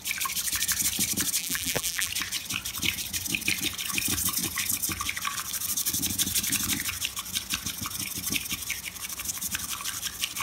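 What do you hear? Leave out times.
Bamboo tea whisk (chasen) whisking matcha in a ceramic tea bowl: a fast, even brushing and swishing of the tines through the tea.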